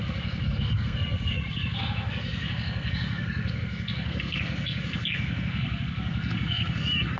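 Small birds chirping: a quick run of short high chirps about half a second in, a few sharp calls around four and a half seconds in, and three more chirps near the end, all faint over a low steady rumble.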